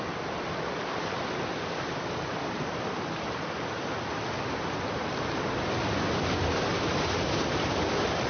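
Ocean surf breaking on a beach: a steady wash of waves that swells louder about five and a half seconds in.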